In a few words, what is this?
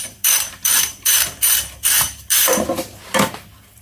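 ratchet wrench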